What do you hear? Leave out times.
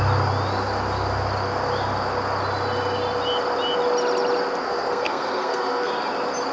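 Outdoor insect chorus with a steady high-pitched drone.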